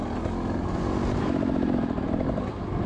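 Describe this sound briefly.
Dirt bike engine being ridden hard, its pitch rising and falling continuously as the throttle opens and closes.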